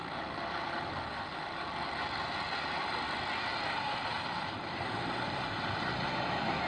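Engine of an off-road 4x4 running steadily while wading through deep floodwater, growing a little louder near the end.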